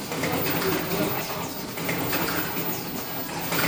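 Automatic disposable face mask production line running: a steady machine hum with rhythmic mechanical cycling, a stroke about once a second.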